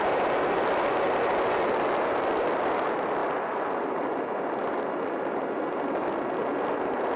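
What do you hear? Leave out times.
Model seaplane's motor and propeller heard from a camera on the plane.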